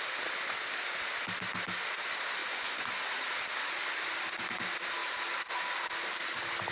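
Small shovel scooping loose soil and tipping it around a stone fire pit: several short clusters of scrapes and pattering clicks of earth and grit landing on stones.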